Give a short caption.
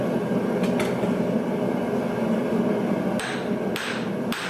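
Gas forge burner running with a steady rush while a 1045 steel block heats inside.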